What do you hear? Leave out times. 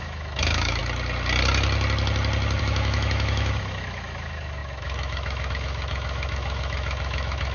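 David Brown 880 tractor's three-cylinder diesel engine running just after starting up for the first time in years.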